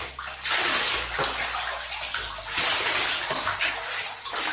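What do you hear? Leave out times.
Water poured from a plastic container over a French bulldog standing in bath water, splashing into the tub in repeated pours.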